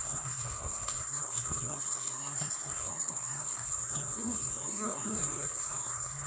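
A steady high-pitched insect-like trill, such as crickets, over low background room noise.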